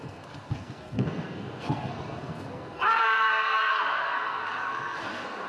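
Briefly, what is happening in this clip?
A few sharp thumps of feet stamping and landing on the competition carpet.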